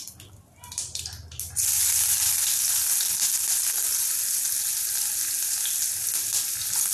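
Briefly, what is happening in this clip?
A few light clicks.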